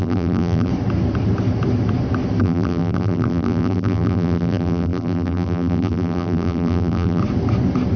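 Faber-Castell Polychromos colored pencil scratching across toned tan mixed-media paper in quick, short hatching strokes, several a second, laying in fur texture.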